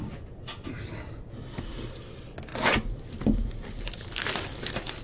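Plastic shrink-wrap crinkling and being torn off a sealed cardboard trading-card box, in a series of crackling rips, the loudest about two and a half seconds in.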